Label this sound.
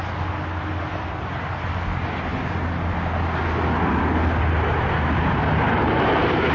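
airplane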